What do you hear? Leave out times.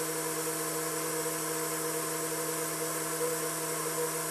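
Homemade Tesla turbine spinning at about 9,300 to 9,600 rpm on a 15 psi supply, slowly gaining speed. It gives a steady whine with several fixed tones, the lowest matching its rotation rate, over a constant hiss.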